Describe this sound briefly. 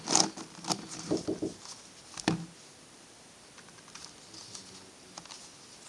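Plastic MF8 Gigaminx puzzle being turned by hand: quick, irregular runs of clicks and clacks as its layers rotate.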